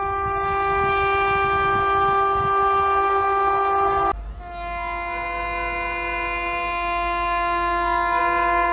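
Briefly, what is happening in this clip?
Electric locomotive's air horn sounding long chords of several notes at once, sounded repeatedly with short breaks and changes of pitch.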